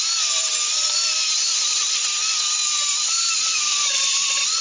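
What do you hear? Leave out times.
Angle grinder with a carving disc grinding the outside of a wooden bowl: a high-pitched motor whine that wavers in pitch as the disc bites into the wood and eases off.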